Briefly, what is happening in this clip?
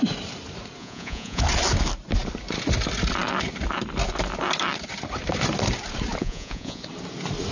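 Irregular knocks, clicks and rustling from someone moving about at a car's open door, with footsteps on gravel.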